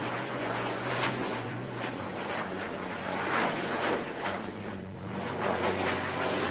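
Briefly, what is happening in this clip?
Military jet aircraft flying a display overhead.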